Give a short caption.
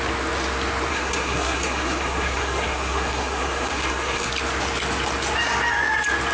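Chewing and biting of crisp raw vegetables, with scattered small crunches and mouth clicks over a faint steady hum.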